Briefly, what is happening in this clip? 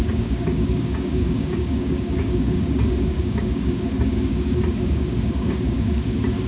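Steady low rumble with a faint steady hum, like room or machine noise in the background.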